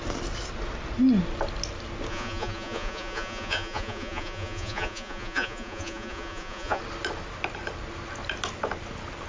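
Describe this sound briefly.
Eating lomi noodle soup: wet slurping and chewing of noodles, with scattered light clicks of wooden chopsticks and spoons against glass and ceramic bowls.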